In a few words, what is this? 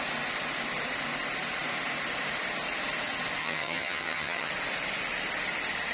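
sawmill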